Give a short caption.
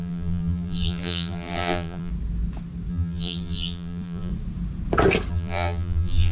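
Swamp ambience: a steady high insect drone with a few short, falling bird chirps, some in pairs.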